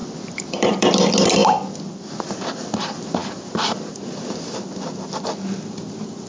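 A metal spoon clinks and scrapes briefly against a glass measuring jug while raspberry sauce is mixed with water, about a second in. It is followed by soft, faint dabs and strokes of a silicone pastry brush soaking a sponge cake layer.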